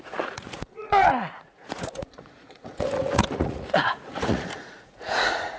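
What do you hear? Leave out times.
A man grunting and breathing hard with effort as he heaves a heavy hardwood log up onto a pickup truck bed. Scattered knocks and scrapes come from the log and its bark catching on the truck.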